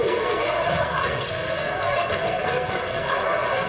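Basketball being dribbled on a hardwood court over the steady murmur of an indoor arena crowd.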